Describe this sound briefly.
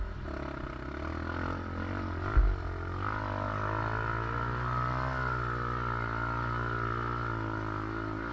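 Off-road motorcycle engine revving hard in repeated bursts, with several sharp knocks and thumps.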